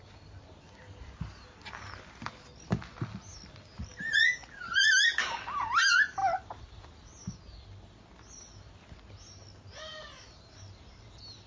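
Puppies at play giving a loud run of high-pitched, wavering yelps from about three and a half seconds in to nearly seven, then a single falling yip a few seconds later. Faint high chirps and light knocks lie between.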